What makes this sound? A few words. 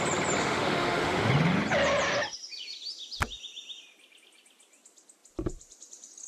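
cow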